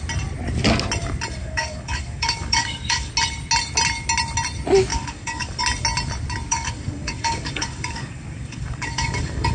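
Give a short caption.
Water buffalo grazing close by: irregular tearing and crunching as it crops and chews grass. A faint high ringing tone comes and goes throughout.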